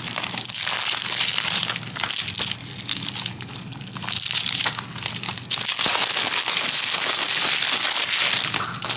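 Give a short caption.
Plastic shrink wrap on a Blu-ray case being slit with a folding knife and peeled off.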